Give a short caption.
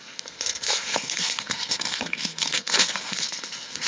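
Kitten crunching dry kibble.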